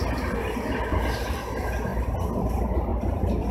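Steady low rumble and hum inside the front of a JR commuter electric train, with no clear events standing out.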